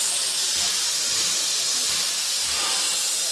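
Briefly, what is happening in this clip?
Steady hiss of steam from the standing steam tank locomotive No. 24 Calbourne, an LSWR O2 class 0-4-4T.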